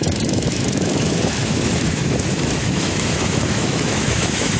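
Strong wind buffeting the microphone as a steady low rumble, with small waves washing onto a sandy beach.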